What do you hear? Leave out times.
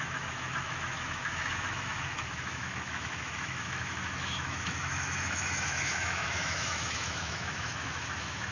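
Old truck's engine running steadily under load as it slowly pulls a wooden house on a trailer.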